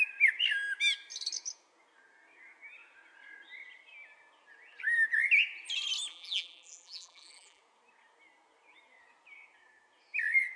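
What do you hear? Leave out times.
Male common blackbird singing: three separate warbling phrases, each ending in a high, squeaky twitter.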